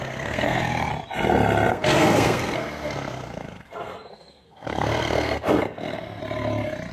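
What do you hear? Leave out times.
Tiger roaring repeatedly.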